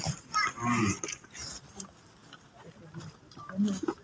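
Mostly quiet, with two short, faint, low muffled voice sounds like a hum or murmur, one about a second in and one near the end, and a few soft clicks.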